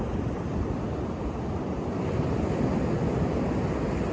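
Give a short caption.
Ocean surf breaking and washing up a sandy beach: a continuous rush of waves that swells and eases, dipping briefly a few times between breakers.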